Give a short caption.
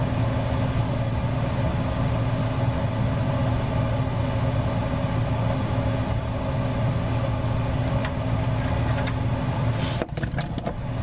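Portable fan running with a steady hum.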